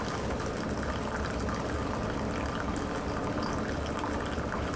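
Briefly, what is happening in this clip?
Keurig K55 single-serve brewer dispensing a thin stream of brewed coffee into a ceramic mug: a faint, steady trickle with small ticking spatters.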